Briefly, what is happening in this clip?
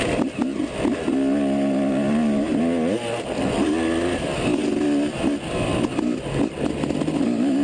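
Yamaha YZ250 single-cylinder two-stroke motocross engine, heard close up on board while riding. It revs up and down over and over as the throttle opens and closes through the corners and straights.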